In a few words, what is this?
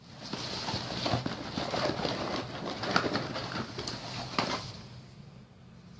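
backpack rustling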